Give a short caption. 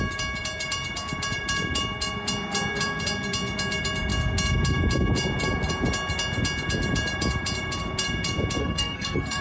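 Railroad crossing warning bell ringing steadily and rapidly as the crossing signals flash for an approaching train, with a few low thumps and rumbles underneath.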